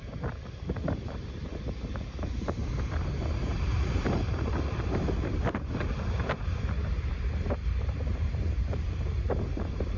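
Heavy wind buffeting the microphone, crackling and rumbling, over the low rumble of a C-17 Globemaster III's four jet engines as the aircraft moves along the runway. It grows louder from about three and a half seconds in.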